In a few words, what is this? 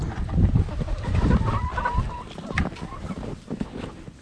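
chicken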